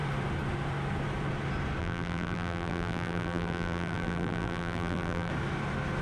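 A boat's motor running steadily at speed, a constant low hum, mixed with the rush of wind and water as the boat moves.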